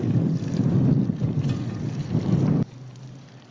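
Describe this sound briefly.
Eggplant frying in oil in a pan, sizzling loudly while being stirred with a wooden spoon.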